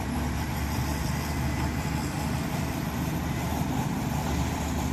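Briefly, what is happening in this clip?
Heavy diesel engine of earthmoving machinery running under work, its pitch rising and falling several times.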